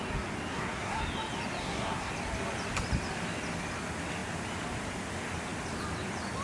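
Steady outdoor background noise with faint high chirps, and a single sharp click about halfway through.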